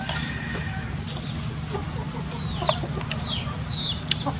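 Chickens calling: a few short, high peeps that fall in pitch, over a faint steady low hum.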